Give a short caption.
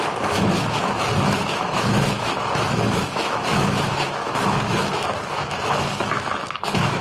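Hands squeezing and kneading a soap-soaked sponge through thick lather in a basin.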